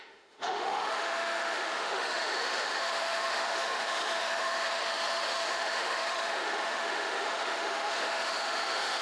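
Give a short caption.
A few light knocks.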